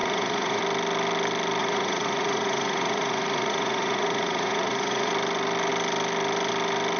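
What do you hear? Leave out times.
Film projector running: a steady motor whir with a fast, even mechanical clatter as the film advances.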